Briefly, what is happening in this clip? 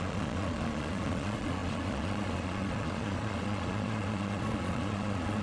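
Combine harvester's diesel engine running low.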